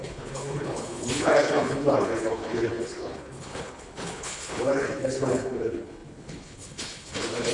berlin, ohlauer str., waschsalon - laundry ambience
Berlin Ohlauer Str, Wachsalon / laundry morning ambience, technicians testing cash machine
(Zoom H2)